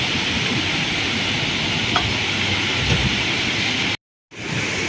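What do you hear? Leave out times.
Water pouring over a low dam weir into the river below, a steady rushing hiss.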